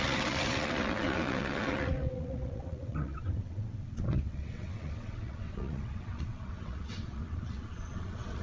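High-pressure water spray from a touchless automatic car wash hitting the truck, heard from inside the cab during the spot-free rinse, cutting off sharply about two seconds in. A low steady rumble follows, with a single knock a little after four seconds.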